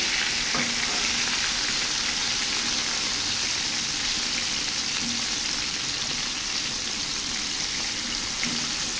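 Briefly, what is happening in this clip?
Small flour-dredged whole fish shallow-frying in hot oil in a pan: a steady sizzle, with a fork turning the fish.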